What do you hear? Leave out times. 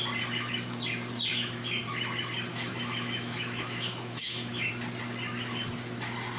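Scarlet macaw preening, with soft chirps throughout and four short, sharp sounds.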